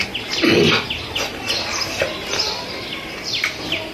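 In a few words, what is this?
bird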